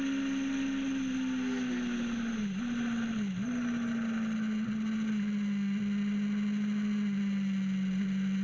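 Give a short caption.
Formula 2 racing car's engine heard onboard at racing speed.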